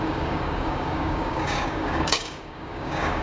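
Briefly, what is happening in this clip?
Sharp metallic clinks of steel glassworking tools and the blowpipe against the metal bench and pipe rest.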